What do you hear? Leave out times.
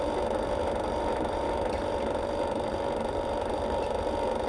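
Bench drill press running with a steady motor hum.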